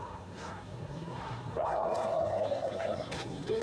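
Dogs howling faintly: one long held note, then a second, lower one that slides up slightly and runs on.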